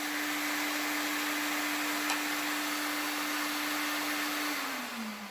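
Circular saw with a freshly sharpened diamond blade running free after a dry cut through porcelain tile, its motor hum steady, then switched off about four and a half seconds in and spinning down with a falling pitch. A dust extractor's steady hiss runs underneath.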